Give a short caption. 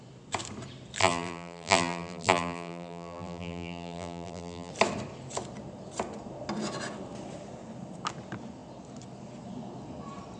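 Knife slicing bitter gourd (ampalaya) on a cutting board.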